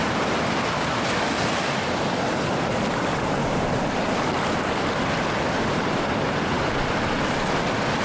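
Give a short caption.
Ocean surf breaking: a steady rushing wash of waves and foam, with no single crash standing out.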